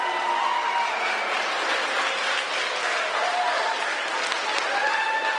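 A crowd clapping steadily, with voices calling out over the applause.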